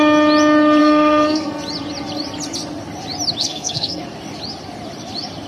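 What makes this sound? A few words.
train horn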